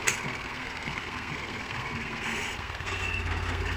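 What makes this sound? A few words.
dump truck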